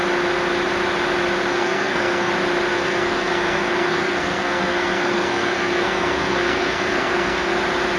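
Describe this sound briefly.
Syntus DM90 'Buffel' diesel multiple unit idling at the platform: a steady diesel drone with one constant hum tone.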